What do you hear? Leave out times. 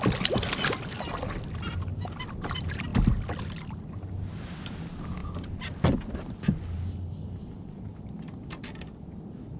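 Splashing and knocking of a small red drum being brought to the side of a fishing kayak and landed.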